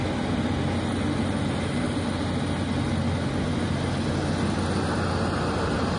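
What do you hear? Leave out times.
Caterpillar 320D hydraulic excavator's diesel engine running steadily under load as it digs dirt and swings to load a dump truck.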